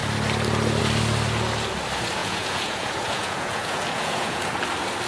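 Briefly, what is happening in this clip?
Steady rushing noise of steam venting from mudpots and hot springs, with wind on the microphone and a few faint clicks.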